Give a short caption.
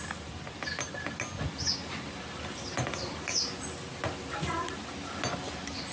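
Metal parts and tools clinking and knocking against each other: about eight sharp knocks at irregular intervals.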